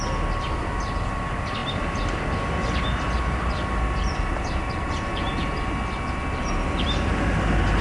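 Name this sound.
traffic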